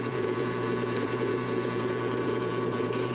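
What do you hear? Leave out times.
Drill press running with an end mill in the chuck, cutting into a diecast metal part.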